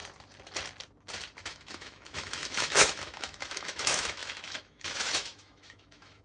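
Crinkling and rustling of a thin plastic bag as plastic model-kit runners are unpacked. It comes in irregular bursts, is loudest about halfway through, and stops about five seconds in.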